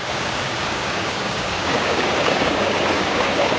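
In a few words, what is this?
running water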